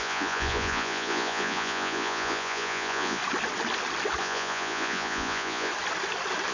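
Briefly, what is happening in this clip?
Mountain valley stream flowing, a steady, unbroken rush of water.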